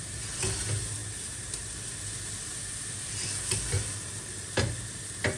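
Silicone spatula stirring and scraping a thick choux-style flour, butter and milk dough around a stainless steel saucepan as it cooks over low heat, with a few sharper knocks of the spatula against the pan near the end.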